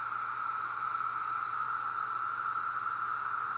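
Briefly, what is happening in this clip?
A chorus of Brood X periodical cicadas: a loud, steady, unbroken drone.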